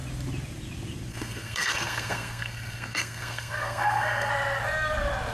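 Two sharp clanks of a metal spatula against a wok, then a rooster crowing once near the end, a single call of about a second and a half that falls slightly in pitch.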